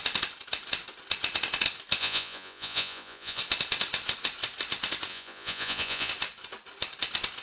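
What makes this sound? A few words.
clicking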